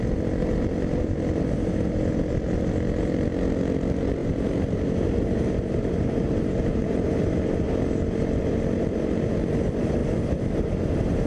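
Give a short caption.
Suzuki DR-Z250's single-cylinder four-stroke engine running at a steady cruise, with wind rushing over the bike-mounted camera's microphone.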